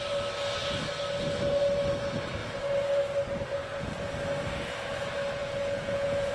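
Jet airliner engines running, a steady whine held at one pitch over a loud rushing rumble.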